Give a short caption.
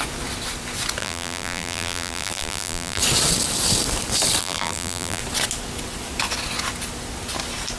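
Paper flower petals rustling and crinkling as they are shaped by curling them around a wooden dowel, in short scratchy spells with quieter pauses between.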